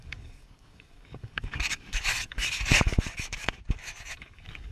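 Close rubbing and scraping right on the microphone, like a jacket brushing a body-worn camera, with a cluster of sharp knocks about three seconds in.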